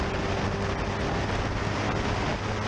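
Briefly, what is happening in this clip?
Heavy wind rush over a motorcycle-mounted camera's microphone at speed, with the motorcycle's engine running underneath at a steady pitch that fades in and out of the wind noise.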